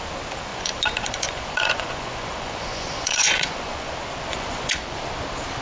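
Metallic clicks and rattles of a Savage Model 10 bolt-action rifle being worked between shots: a few quick clicks about a second in, a short rattle around three seconds in, and a single sharp click near five seconds.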